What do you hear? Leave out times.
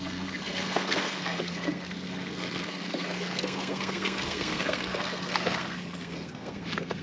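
Steady low hum of a trolling motor.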